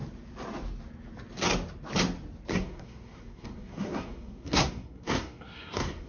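Carpet being pulled up off a floor: a series of about seven short, sharp tearing rasps at uneven gaps, with quieter rustling of the carpet in between.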